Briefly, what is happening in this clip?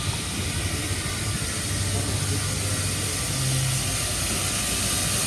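Steam hissing loudly and steadily from a Beyer Peacock narrow-gauge steam tank locomotive.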